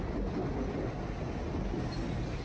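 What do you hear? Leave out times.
Steady rumble of city traffic on a rain-wet street beneath an elevated railway.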